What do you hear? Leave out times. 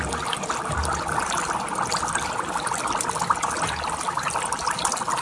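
Dry ice bubbling steadily in water: carbon dioxide gas fizzing up through the liquid as the ice turns to fog, with small scattered pops.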